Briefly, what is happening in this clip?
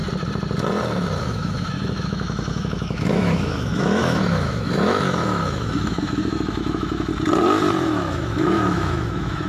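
Ducati Monster 1200's L-twin engine running and being revved over and over.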